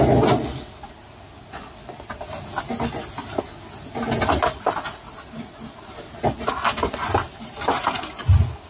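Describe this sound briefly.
Kittens' claws scratching on a wooden plank and their paws pattering on a wooden floor as they climb and play. It is faint and comes in scattered scratches.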